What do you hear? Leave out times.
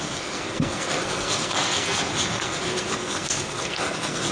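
Pencil drawing on a sheet of paper against a wall: faint scratching strokes, with a few soft knocks.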